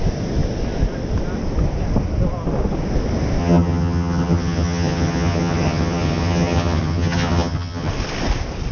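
Waves breaking on a beach, with heavy wind buffeting the microphone. Near the end there is splashing as the surfer wades into the whitewater.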